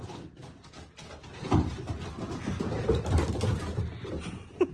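Two dogs, a German Shepherd and a Bernedoodle puppy, playing chase on a wooden deck: quick irregular paw thuds and claw scrabbling on the deck boards, with a heavy thump a little under two seconds in.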